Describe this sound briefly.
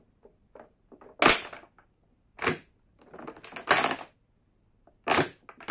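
Thin plastic water bottle crackling and popping as it is squeezed hard by hand and released over and over, its walls buckling in and springing back. It is compressing the air inside for the cloud-in-a-bottle experiment.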